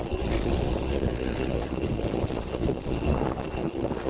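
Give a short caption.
Steady jet aircraft turbine noise on an airport apron: a continuous whine with a high steady tone over a low rumble.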